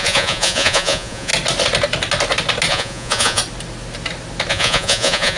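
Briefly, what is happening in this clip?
Typing on a computer keyboard.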